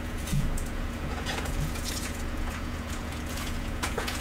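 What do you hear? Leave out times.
Trading cards being handled: soft clicks and rustles of cards and a rigid plastic card holder.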